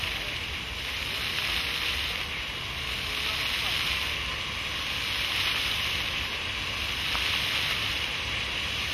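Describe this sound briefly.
Rows of jets on an interactive pavement fountain spraying and splashing onto wet paving.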